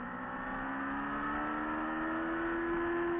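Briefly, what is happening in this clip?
Motorcycle engine heard from the bike while riding, its pitch rising and falling smoothly with the throttle through the bends.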